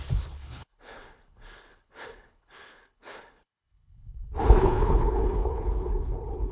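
A person's shaky, gasping breaths from the cold: five short breaths about half a second apart. About halfway a steady rushing swell comes in and holds.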